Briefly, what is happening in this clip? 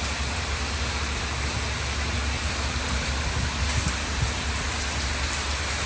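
Steady rain falling, an even hiss with a constant low rumble underneath.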